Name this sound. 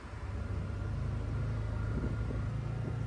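vehicle engine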